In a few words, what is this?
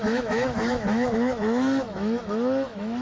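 snowmobile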